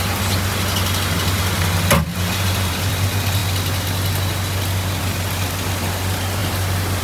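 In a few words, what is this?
vehicle engine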